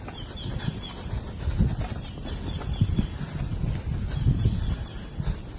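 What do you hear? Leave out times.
Mountain bike riding over a dirt singletrack: irregular low knocks and rattles as the bike goes over bumps, under a steady high hiss.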